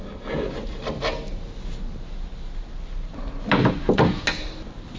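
Hands handling parts and tools: quiet rubbing and scraping, with a few sharp knocks bunched together about three and a half seconds in.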